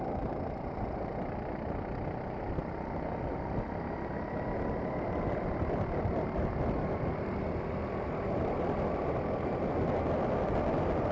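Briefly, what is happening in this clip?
Onboard sound of a Sodi RT8 rental kart's four-stroke engine running at speed, its pitch rising and falling gently with the throttle.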